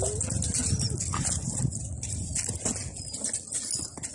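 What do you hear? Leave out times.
Two dogs playing and scrabbling on loose gravel, their paws and a person's boots crunching and scuffing the stones.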